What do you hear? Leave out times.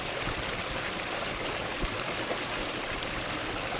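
Mountain creek rushing and splashing down granite slabs in a steady rush of water.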